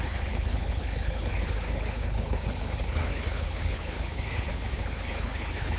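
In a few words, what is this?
traffic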